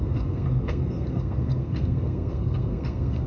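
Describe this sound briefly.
Chewing a crunchy piece of raw cucumber close to the microphone.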